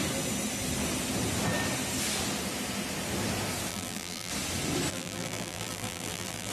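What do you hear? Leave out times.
Centre lathe running steadily while cutting a thread on a long steel lead screw: a steady mechanical drone with a low hum.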